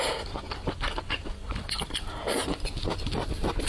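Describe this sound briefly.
Close-miked eating sounds.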